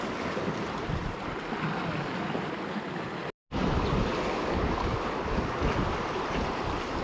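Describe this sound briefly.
Whitewater rapids rushing and splashing as an inflatable kayak runs through them, with wind buffeting the microphone.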